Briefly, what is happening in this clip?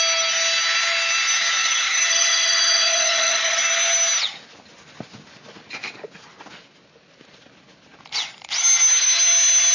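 Rechargeable portable mini air pump running with a steady high-pitched whine as it inflates an inflatable airplane seat gap filler.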